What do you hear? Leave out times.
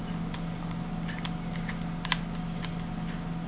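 Small screwdriver tightening a tiny screw into the metal housing of a handheld laser chain aligner: faint, irregular light clicks and scrapes of the tool in the screw head, over a steady low hum.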